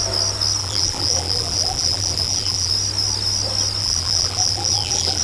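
Crickets chirping in a steady, evenly pulsing high trill over a low steady hum.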